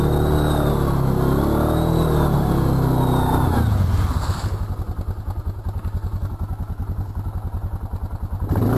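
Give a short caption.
Arctic Cat VLX700 ATV engine running under throttle through deep mud and water, its pitch rising and falling with the throttle.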